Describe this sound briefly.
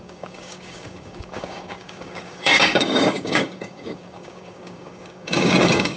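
Electric welder tack-welding a frame of steel angle.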